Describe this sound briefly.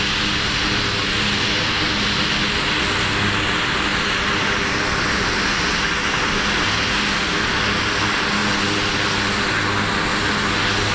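Cessna 208 Caravan's PT6A turboprop engine and five-bladed propeller running steadily at low power on the ground, a constant hum under a rushing turbine hiss.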